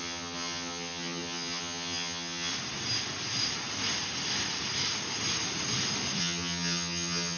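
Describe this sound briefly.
Loaded freight train of BCNA covered wagons rolling past: a steady rumble with wheels clattering over the rail joints.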